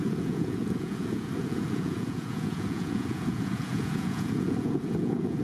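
Steady rush of fast, shallow water flowing over a rock slab.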